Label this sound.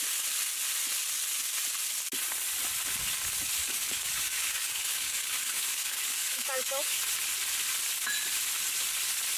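stir-frying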